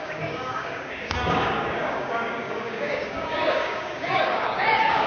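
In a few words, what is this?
voices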